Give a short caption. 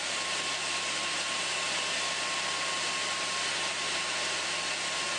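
FS-Elliott centrifugal air compressors running in their compressor hall: a steady, dense machine noise with a faint steady whine and a low hum under it.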